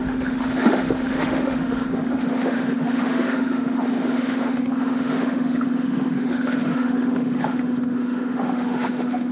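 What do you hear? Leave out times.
Boat motor running at a steady pitch, with wind and water noise over it.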